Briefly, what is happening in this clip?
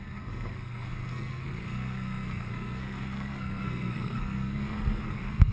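Can-Am Outlander ATV engine running steadily at trail speed, its pitch drifting slightly up and down.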